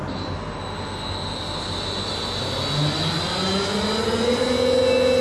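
Krysteline K500 Imploder, a hydraulically driven glass-crushing machine set to full speed, starting up. A high whine comes in just after the start, then a hum rises in pitch and grows louder, levelling off into a steady tone about a second before the end as the machine comes up to speed.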